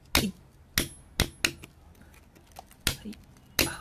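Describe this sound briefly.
Metal chisel tip striking and scraping packed, gravelly mud and small stones.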